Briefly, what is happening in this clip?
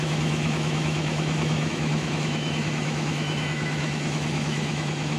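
Sawmill machine running steadily, a constant hum with a hiss over it.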